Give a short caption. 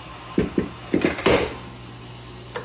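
Silicone spatula scraping hummus out of a plastic blender jar onto a ceramic plate, with scattered clicks and knocks of the spatula and jar.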